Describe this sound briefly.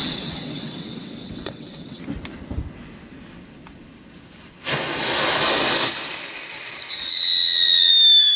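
Large firecracker burning on the ground.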